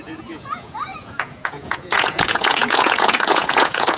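A group of people applauding: a couple of single claps about one and a half seconds in, then steady clapping by many hands from about halfway through.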